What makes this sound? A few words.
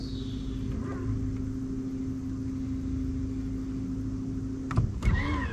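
electric motor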